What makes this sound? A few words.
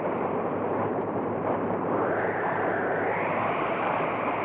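wind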